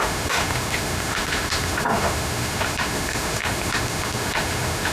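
A cat eating raw cat food off a platter: irregular wet smacking and clicking chews, a few a second.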